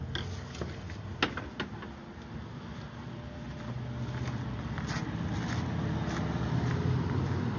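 A few footsteps on a gravel path over a steady low rumble that grows louder from about halfway.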